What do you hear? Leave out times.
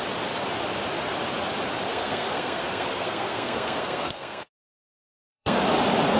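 Steady rushing of a tall, narrow waterfall pouring down a rock face.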